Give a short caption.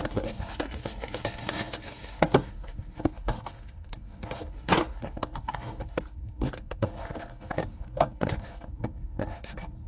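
Cardboard trading-card boxes being handled and stacked on a table: scattered taps, knocks and scrapes over a steady low hum.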